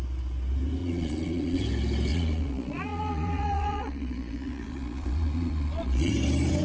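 Engine of a Jeep Grand Cherokee running under load as the SUV ploughs through deep mud, a steady low drone, revving up sharply about six seconds in.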